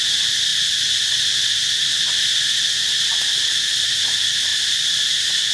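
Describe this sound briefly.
Chorus of insects droning steadily at a high pitch.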